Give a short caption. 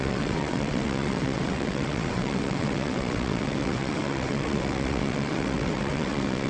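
Steady hum and rush of a Long Island Rail Road M3 electric train's onboard equipment running while the train stands at the platform, not yet moving.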